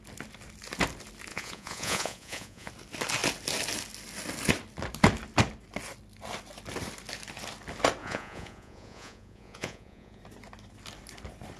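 Clear plastic wrap crinkling and tearing as it is snipped and peeled off a cardboard box, with sharp irregular crackles; it thins out and grows quieter about seven and a half seconds in.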